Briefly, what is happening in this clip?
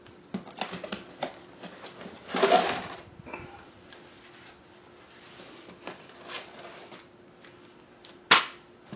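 Unpacking noises: cardboard box flaps and packing being handled, with scattered knocks and clicks.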